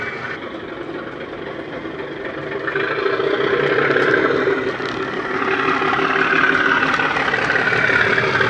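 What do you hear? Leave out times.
A Bachmann Class 37 model locomotive's DCC sound decoder playing a Class 37 diesel engine sound through its speakers, a steady engine tone mixed with the model's running noise on the track.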